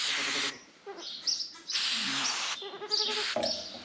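Aerosol sheep marker spray can hissing in two short bursts, about three-quarters of a second each, as a number is sprayed onto a lamb's fleece. Birds chirp between and after the bursts.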